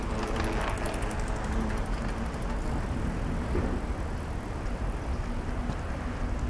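Town street ambience: a steady low rumble of traffic with a faint engine hum, and a light, fast ticking during the first couple of seconds.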